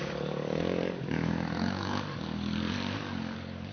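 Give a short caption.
Road vehicles driving over the level crossing.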